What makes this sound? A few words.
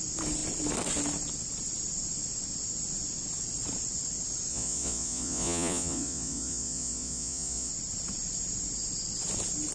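insects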